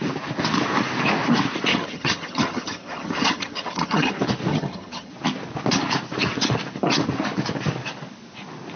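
A chihuahua snarling in a rapid, irregular string of short, sharp outbursts as it attacks a dark cloth dangled over it. The noise stops about a second before the end.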